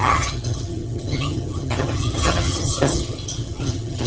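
Plane iron rubbed flat on its back across a sharpening stone: a few light, short scraping strokes taking off the burr.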